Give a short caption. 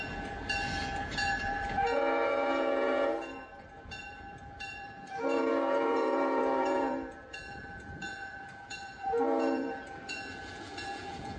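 Aberdeen & Rockfish GP38 locomotive's Leslie RS5T air horn sounding the grade-crossing signal: long, long, short, long. A bell rings steadily under the horn and fades out as the locomotive's diesel rumbles past.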